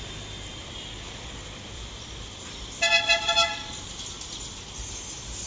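A vehicle horn sounds one short toot about two and a half seconds in, over a steady low rumble of street traffic.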